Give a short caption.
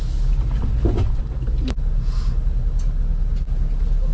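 Stock Jeep Rubicon engine running low and steady while crawling over rocky trail, with a few sharp knocks now and then.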